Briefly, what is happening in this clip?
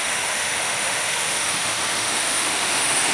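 1963–64 Cadillac V8 engine idling with the hood up, running pretty smooth.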